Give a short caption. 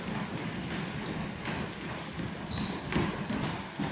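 Gloved punches landing on focus mitts and pads in a boxing gym: a long run of quick dull smacks, with voices talking underneath.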